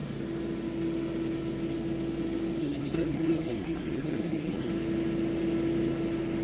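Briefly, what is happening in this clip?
Billy Goat P2000 stand-on leaf blower running at work.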